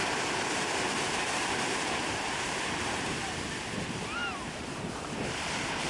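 Wind buffeting the microphone over the steady wash of choppy sea waves, with a short faint high call about four and a half seconds in.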